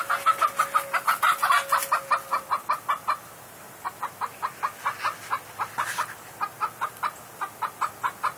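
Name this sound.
chicken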